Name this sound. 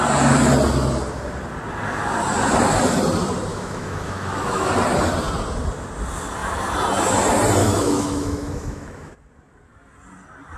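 passing traffic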